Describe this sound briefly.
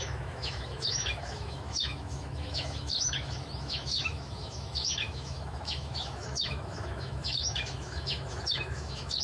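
Birds chirping.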